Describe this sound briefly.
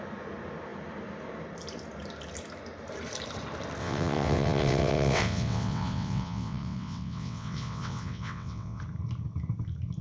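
Breville hot water dispenser running with a steady hiss.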